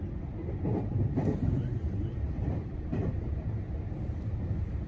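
Passenger train running, heard from inside the carriage: a steady low rumble of wheels on track, with louder rattling clatters about a second and two and a half seconds in.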